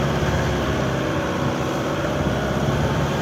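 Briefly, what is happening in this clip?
Car engine running and tyre noise while driving on a snow-covered road, heard from inside the car as a steady low hum.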